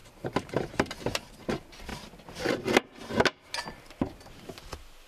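Handling knocks and rubbing as a floor storage hatch lid in a camper van is lowered and settled into its opening: a run of irregular knocks and taps, loudest a little after two and a half seconds in, then quieter.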